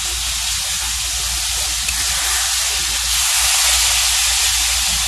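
Steady background hiss with a low hum underneath.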